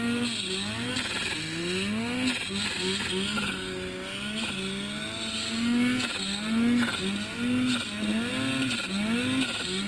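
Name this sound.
snowmobile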